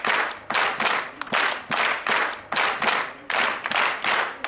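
A large group of people clapping together in rhythm, about two claps a second.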